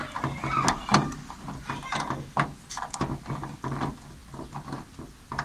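A small 8 mm socket turning out a tiny bolt at the front corner of a car's sunroof panel: irregular metallic clicks and short scrapes as the socket works on the bolt and bracket.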